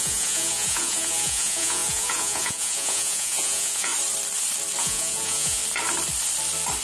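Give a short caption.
Cooked rice being stirred with a steel spoon into a hot pan of oil, peanuts and dal: a steady sizzle with the spoon scraping and knocking against the pan many times.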